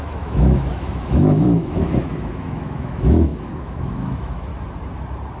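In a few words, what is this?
car engine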